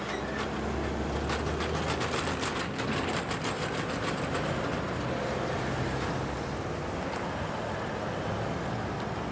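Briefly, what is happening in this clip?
Road traffic passing over the level crossing: a truck's diesel engine and tyres going by close.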